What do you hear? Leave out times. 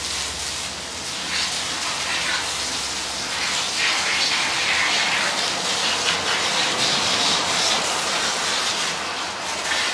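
Garden hose spraying water onto a dog's wet coat and the pavement.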